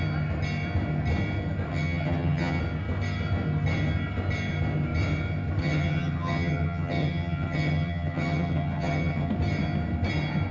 Hubli, Sri Gurunathrudha Swami Math, Bells & Co
India, Karnataka, Hubli, Sri Gurunathrudha Swami Math, Temple, Maha Shivaratri, Bells
25 February 2011, ~20:00